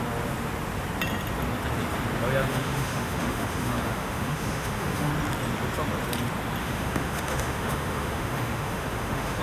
Gare d'Etterbeek, Ixelles, Belgique - Etterbeek station ambience
Trains passing by, a few birds, voice annoucement.
Tech Note : Ambeo Smart Headset binaural → iPhone, listen with headphones.
Brussel-Hoofdstad - Bruxelles-Capitale, Région de Bruxelles-Capitale - Brussels Hoofdstedelijk Gewest, België / Belgique / Belgien